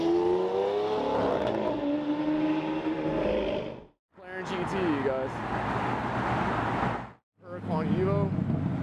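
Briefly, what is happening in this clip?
Supercar engines in a string of short clips separated by abrupt cuts. First a Lamborghini Aventador's V12 accelerates past.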